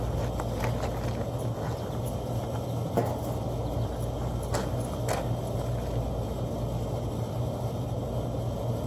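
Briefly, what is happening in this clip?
Steady low hum of rooftop air-conditioning equipment running, with a few light clicks and knocks scattered through it.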